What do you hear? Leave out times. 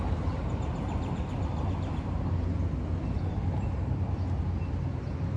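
Street traffic: cars passing along the road, the sound swelling and fading as each goes by, over a steady low rumble.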